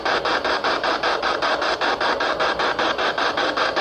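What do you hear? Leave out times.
PSB7 spirit box sweeping rapidly through radio stations.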